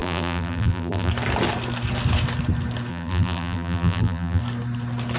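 Crinkling and rustling of a clear plastic wrapper and paper being handled and pulled apart, with scattered small clicks, loudest near the start and again about one and a half seconds in.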